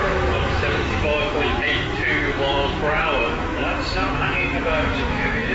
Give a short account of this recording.
the steve henshaw gold cup 2022 ... 600cc qualifying group 1 ...group two ... dpa 4060s on t-bar on tripod to zoom h5 ...